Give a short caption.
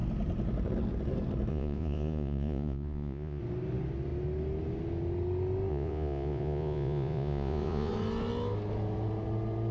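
Several motorcycle engines idling and revving together.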